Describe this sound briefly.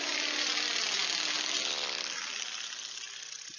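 Propeller airplane flying past.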